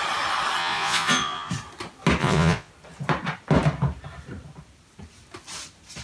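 A hot-air blower running steadily, switched off about a second in, followed by a series of knocks and clatters of tools and objects being handled and set down, the loudest about two and three and a half seconds in.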